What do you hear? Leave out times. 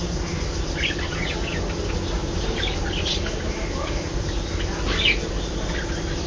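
Budgerigars chirping in short, scattered calls over a steady low hum.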